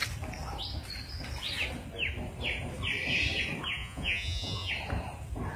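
A bird calling faintly: a run of short notes, each sliding down in pitch, about two a second for around four seconds, over low steady background noise.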